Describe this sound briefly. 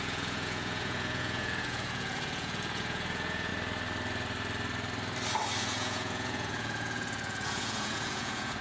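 Engine of a heavy road transporter running steadily as it moves at a crawl: a low, even drone with a faint steady high whine over it. A single sharp click comes late on.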